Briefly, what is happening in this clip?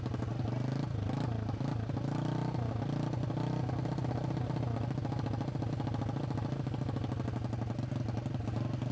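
Classic CCM scrambler's big four-stroke single-cylinder engine running with a steady idle note.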